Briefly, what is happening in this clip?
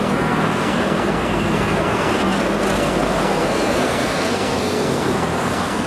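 Helicopter in flight, a steady loud engine and rotor noise.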